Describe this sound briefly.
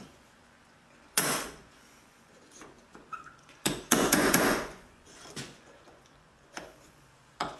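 Hammer blows on a steel punch driving a worn-out bearing out of a Cub Cadet mower deck spindle housing held in a vise. Runs of rapid blows come with pauses between them.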